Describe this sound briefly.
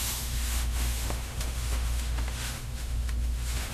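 A steady low hum, with faint soft rubbing and rustling of a cloth wiped over a bare back.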